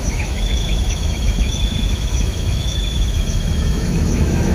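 An insect, likely a cricket, trilling in a rapid, even pulse that stops near the end, over a steady low rumble.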